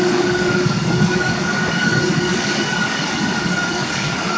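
Jet airliner engines running, a steady rushing noise with a constant high-pitched whine; a lower hum fades out about a second in.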